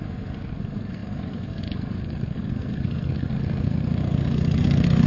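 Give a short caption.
Motorcycle engines.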